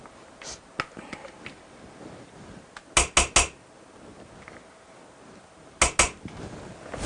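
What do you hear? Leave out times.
A spatula knocking against a mixing bowl and cake pan while thick cake batter is scraped out of the bowl.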